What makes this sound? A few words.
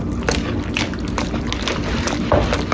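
spoon in bowl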